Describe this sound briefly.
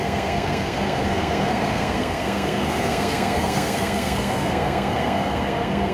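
E7-series Shinkansen train pulling out of the station and gathering speed, its cars running past close by with a continuous rolling rumble over a steady hum.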